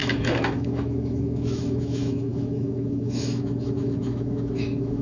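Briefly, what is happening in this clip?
Pencil scratching on paper in short, irregular sketching strokes, over a steady low hum.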